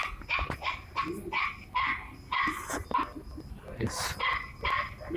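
A dog yapping repeatedly in the background, about three short yaps a second.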